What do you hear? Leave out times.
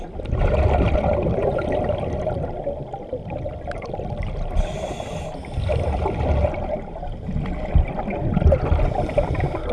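Scuba diver breathing through a regulator underwater.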